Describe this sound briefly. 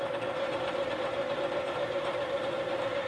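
Bridgeport vertical milling machine running, its half-inch end mill facing the top of an aluminum block as the table is fed under it: a steady pitched hum over a constant noise.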